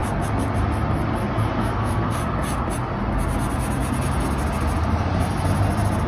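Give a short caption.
Graphite pencil scratching on paper as it traces and darkens the outline of a drawn eye, over a low steady hum.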